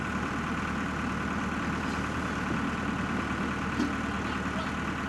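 Farmtrac 6060 tractor's diesel engine running steadily at a constant speed.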